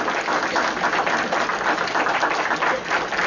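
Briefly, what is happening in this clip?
Audience applauding.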